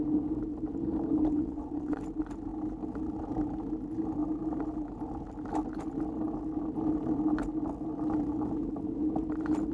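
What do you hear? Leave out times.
Mountain bike riding fast over packed-dirt singletrack: a steady hum and rumble from the rolling ride, with frequent sharp clicks and rattles as the bike goes over bumps.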